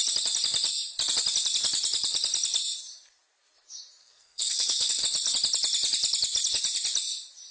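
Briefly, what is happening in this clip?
Brown cililin (a caged songbird) singing in harsh, sharp rapid-fire bursts of high-pitched notes.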